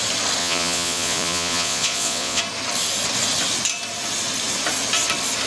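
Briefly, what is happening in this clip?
A wrench clicking and clinking on the steel bolts of a wire-rope clamp on a winch drum, in scattered small metal taps over a steady hiss.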